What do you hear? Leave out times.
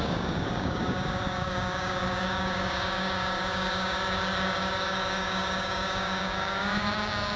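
DJI Phantom 1 quadcopter's electric motors and propellers in flight, heard from its onboard camera: a loud, steady whine with several pitches.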